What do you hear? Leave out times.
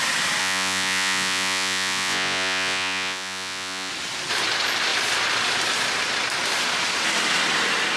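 Steady street traffic noise, with a few short knocks and rustles from charcoal and plastic bags being handled at a charcoal grill. The background noise jumps up or down abruptly several times.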